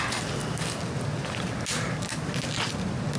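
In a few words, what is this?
circular saw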